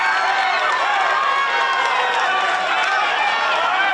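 Many voices shouting and talking over one another: players and spectators reacting to a scuffle on the pitch around a downed player.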